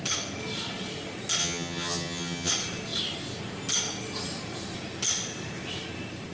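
Loaded barbell with bumper plates clinking each time the 300 lb deadlift is set down between reps: five sharp metallic clinks about a second and a quarter apart, over a steady low gym hum.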